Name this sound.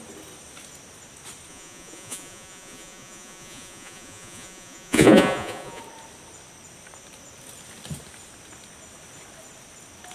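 wood knock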